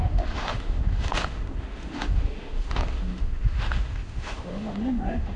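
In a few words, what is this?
footsteps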